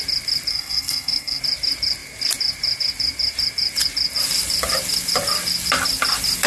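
A cricket chirping steadily in a high, even pulse, about six chirps a second. Under it come a few sharp clicks, and frying in a pan starts to sizzle louder about two-thirds of the way in.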